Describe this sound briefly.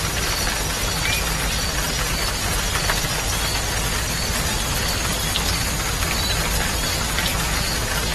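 Steady ambient noise that fades in after a moment of silence, with a faint high chirp repeating at an even pace, a few light ticks and a low hum underneath.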